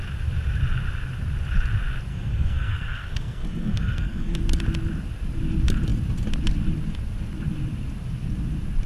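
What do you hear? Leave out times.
Wind rushing over the microphone of a camera riding on a bicycle coasting fast downhill on a paved road, with a steady low rumble and a few sharp knocks from bumps in the road.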